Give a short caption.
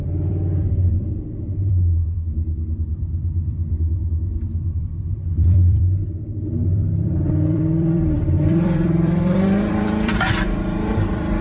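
2018 Mustang GT's 5.0 L V8 heard from inside the cabin, rumbling deep and steady at low speed.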